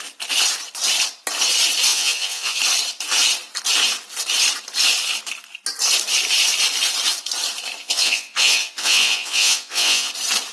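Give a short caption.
White plastic spatula stirring and scraping French fries around a small wok.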